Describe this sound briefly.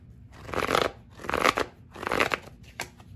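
A deck of tarot cards shuffled by hand.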